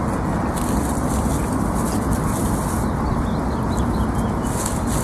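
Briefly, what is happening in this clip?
Mute swan working its nest: dry reed and straw crackling and rustling in short bursts as it moves the stems with its bill, over a steady background hiss.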